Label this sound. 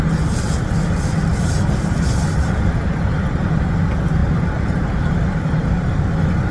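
room noise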